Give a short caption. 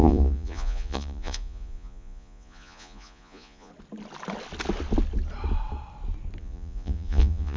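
A hooked bass splashing at the surface beside a paddleboard.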